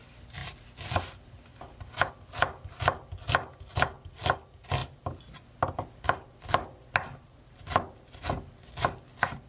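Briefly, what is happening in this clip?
Chef's knife dicing onion on a wooden cutting board.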